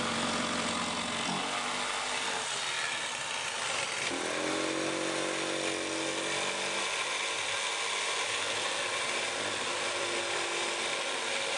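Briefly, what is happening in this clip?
Bosch jigsaw sawing through a fiberglass panel, with a shop vacuum running steadily at the blade to pick up the dust.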